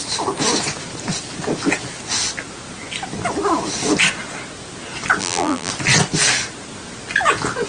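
Two pugs playing at close range, giving short breathy noises and small whines in irregular bursts about every second, a few dropping in pitch, the loudest about halfway through.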